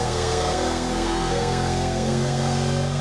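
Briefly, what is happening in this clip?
Carbureted GM LQ9 6.0-litre V8 running under load on an engine dynamometer, with its ignition timing set to 26 degrees.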